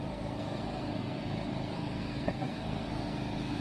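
Engine of a floating suction gold dredge running steadily at a constant speed, with no change in pitch or level.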